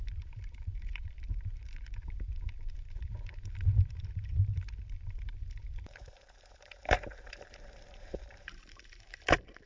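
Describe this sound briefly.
Muffled underwater noise.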